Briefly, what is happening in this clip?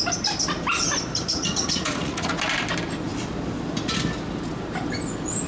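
A stick scraping and knocking among propane tanks and litter on a concrete alley floor, a run of irregular clicks and knocks with short high squeaks scattered among them.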